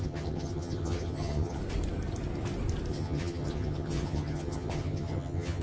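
Thick gram-flour chutney simmering in a steel kadai: faint, irregular popping of bubbles over a steady low hiss. Near the end a metal spoon knocks once, sharply, against the pan as stirring starts.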